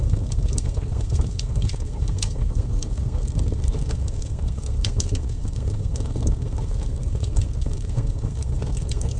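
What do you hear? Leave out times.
Wood fire burning, with a steady low rumble and frequent sharp crackles and pops from the burning logs.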